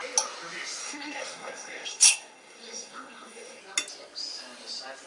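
Metal utensil clinking and scraping against a saucepan and a plate, with a few sharp clinks; the loudest comes about two seconds in.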